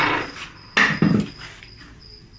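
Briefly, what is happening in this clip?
A serving spoon scraping and knocking against a nonstick pot and a ceramic plate as cooked rice and bean stew are dished out, in scattered clatters.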